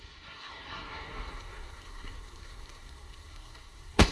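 Shots from a Marlin 1894S lever-action rifle in .44 Magnum: the tail of one shot at the very start, then a second sharp shot about four seconds in, each followed by a drawn-out echo lasting a second or two.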